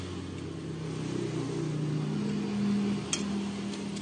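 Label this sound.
vehicle engine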